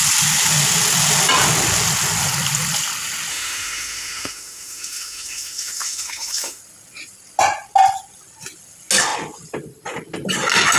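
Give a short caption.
Spiced potato and bean masala sizzling in a hot steel kadhai.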